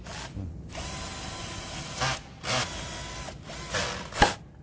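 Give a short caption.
Cordless drill-driver driving screws to fix a CCTV junction box to the wall.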